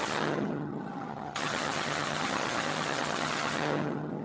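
Long bursts of automatic gunfire echoing in a concrete building: one burst ends about half a second in, and another runs from about a second and a half to four seconds in, each dying away in the echo.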